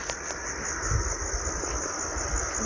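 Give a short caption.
Crickets chirping in a steady, high, even trill.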